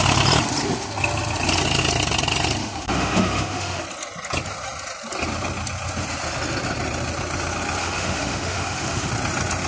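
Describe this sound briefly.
Belarus MTZ-50 tractor's four-cylinder diesel engine running steadily while it works the front loader, with brief dips in the sound several times.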